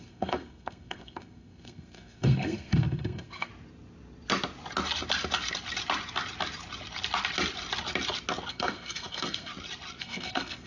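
Spoon stirring a runny slime mixture of activator, baby oil and lotion in a bowl: quick, repeated clinks and scrapes against the bowl, starting about four and a half seconds in. Before that, a few light clicks and one loud thump about two and a half seconds in as the lotion goes in.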